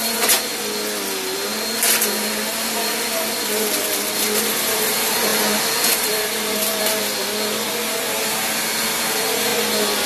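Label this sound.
vacuum cleaner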